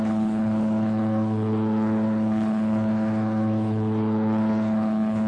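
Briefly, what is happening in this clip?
Propeller aircraft engines droning steadily, heard from inside the cabin, with a slow, regular throb in the low hum.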